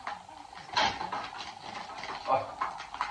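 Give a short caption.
Clear plastic tube of Christmas baubles being handled.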